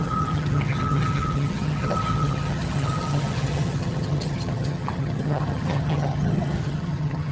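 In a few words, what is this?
backup alarm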